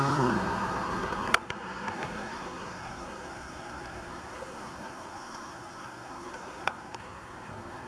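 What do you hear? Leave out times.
A road vehicle passing by.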